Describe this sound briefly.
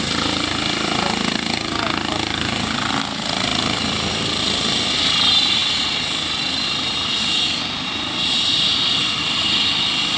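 Light helicopter running on the ground with its rotors turning: steady rotor noise and a high turbine whine.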